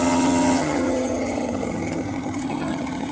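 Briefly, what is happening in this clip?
Engine of a two-man earth auger (post hole digger) switching between idle and full throttle while drilling a hole in soil.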